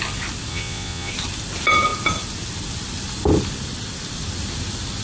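Hot, blackened caramelised sugar sizzling faintly in a nonstick saucepan. Light utensil clinks come about one and a half seconds in, the first ringing briefly, with another knock a little later.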